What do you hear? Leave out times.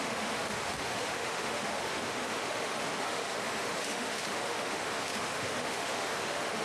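Rushing river rapids: white water running steadily over rocks, an even, unbroken wash of noise.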